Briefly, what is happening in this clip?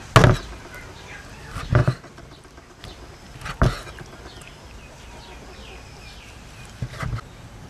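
Cleaver striking a round wooden chopping block in irregular single chops.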